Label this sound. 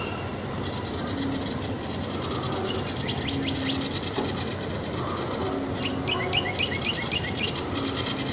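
willie wagtail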